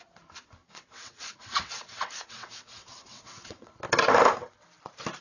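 A knife sawing through a bowling pin's red outer layer and the cardboard tube inside it, in quick short scraping strokes. About three and a half seconds in comes one louder, longer scraping rub.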